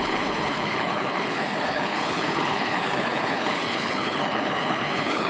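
Propane torch flame burning steadily: a continuous, even hiss as it heats brass and stainless steel plates for silver brazing.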